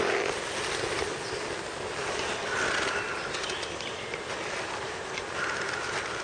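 Rustling of tall grass and a rubberized protective suit as a man in a gas mask crouches and handles his gear, with a louder rustle about half a second in. A short hiss comes about every three seconds, fitting breaths through the gas mask's valves.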